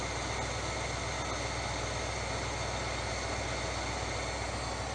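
1975 Chevrolet C20 pickup's engine idling steadily as it warms up, a few minutes after its first start since sitting unused for years.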